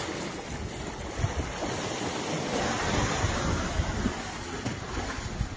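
Sea waves breaking and washing against shoreline rocks in a steady, surging rush, with wind buffeting the microphone.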